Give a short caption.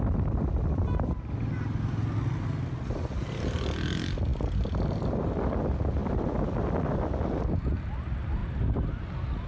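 Heavy road traffic with engines and wind buffeting the microphone, and a siren wailing in several spells, rising and falling in pitch.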